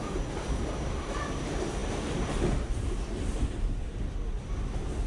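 R46 subway car running along the track, heard from inside the car: a loud, steady rumble of wheels on rail.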